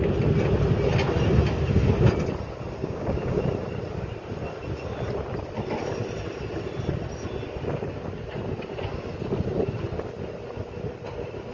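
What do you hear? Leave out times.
Sumitomo SH210 excavator's diesel engine and hydraulics running steadily under load as the boom swings and the bucket works.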